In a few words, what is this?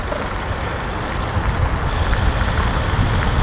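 vehicle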